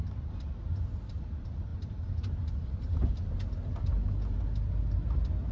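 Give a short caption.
Cabin noise of a Hyundai HB20 1.6 automatic driving on a wet road: a steady low rumble of engine and tyres, with a few light clicks and taps scattered through it.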